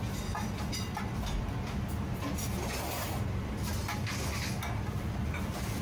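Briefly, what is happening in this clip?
Steady low machine hum of the kitchen, with scattered light clicks and brief scrapes of a spoon and utensils against a porcelain plate and a metal sauce tray.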